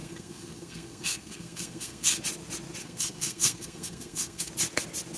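A paintbrush swishing ink back and forth across a paper swatch card, a quick series of faint scratchy strokes at about four a second, starting about a second in.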